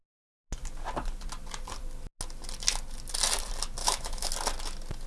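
A foil Bowman baseball card pack being torn open and crinkled by hand. The crackling starts about half a second in, is loudest in the middle, and stops shortly before the end.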